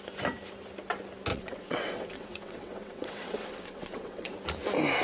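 Scattered light clicks and knocks of hands working an old garbage disposal loose from its sink mounting, then a louder clatter about five seconds in as the unit comes free.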